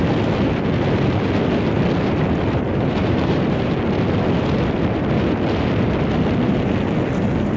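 Boeing 747 airliner on final approach, its four jet engines giving a steady, even rumble, mixed with wind on the microphone.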